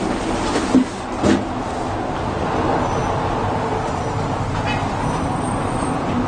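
Steady running noise inside a moving aerial-tramway gondola cabin, with two short knocks about half a second in.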